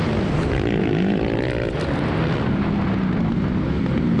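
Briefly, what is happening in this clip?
Honda CRF250R's single-cylinder four-stroke engine under hard acceleration, revving up and dropping back over and over as it shifts through the gears.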